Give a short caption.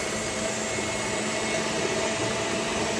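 Electric stand mixer running steadily at high speed, its wire whisk beating egg yolks while hot soft-ball sugar syrup is poured in.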